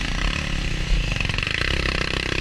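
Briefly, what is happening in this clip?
ATV engines running on a snowy trail ride, the pitch rising and falling with the throttle.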